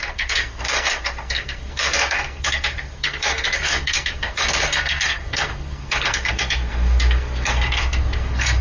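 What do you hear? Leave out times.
Irregular ratcheting clicks and light metal clatter from work at a bicycle's rear wheel hub, coming in dense runs, over a low steady hum.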